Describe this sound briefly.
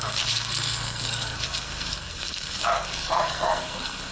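Outdoor background sound.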